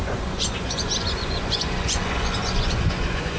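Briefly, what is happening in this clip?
Swallows twittering as a flock flies past, with many short, high chirps scattered throughout.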